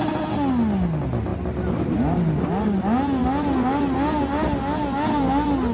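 Sport motorcycle engine being revved hard while stationary. It is held at high revs, let fall about half a second in, then blipped up and down in quick pulses, two or three a second, before dropping back near the end.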